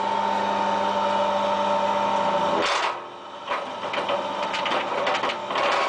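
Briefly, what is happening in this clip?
Electric wire stripping machine running with a steady hum.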